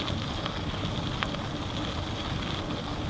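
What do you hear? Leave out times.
Bicycle riding along a dirt forest track, picked up by a handlebar-mounted camera.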